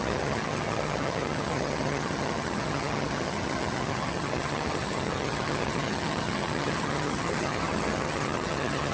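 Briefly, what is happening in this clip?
Fast whitewater creek rushing through a rocky canyon.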